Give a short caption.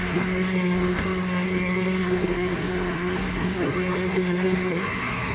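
Countertop blender motor running steadily while it blends a thick kale and mango smoothie.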